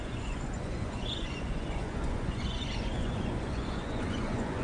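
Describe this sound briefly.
Footsteps of someone walking, over steady outdoor background noise.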